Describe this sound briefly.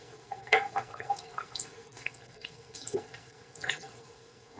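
Small scattered clicks and ticks over a faint steady hum, picked up by an open microphone on a video call.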